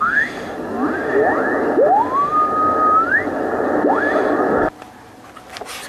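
Single-sideband receiver audio from a Yaesu FTDX3000 transceiver's speaker as its tuning knob is turned on the 40-metre band: static with garbled, pitch-shifted voice and several rising whistles as signals slide past, one whistle holding its pitch for about a second. The radio audio cuts off abruptly about five seconds in, leaving a few faint clicks and knocks.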